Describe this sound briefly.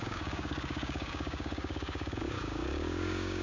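KTM 350 XC-F dirt bike's four-stroke single-cylinder engine running under a constantly changing throttle, its pitch rising and falling again and again.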